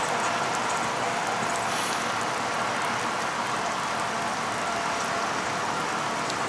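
Steady hiss of rain falling on the river, with a faint, even engine hum from a cargo ship moving past.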